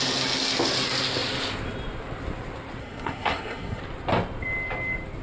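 Dosa batter sizzling on a hot tawa as it is spread, cutting off about one and a half seconds in. After that come a few light knocks and clicks.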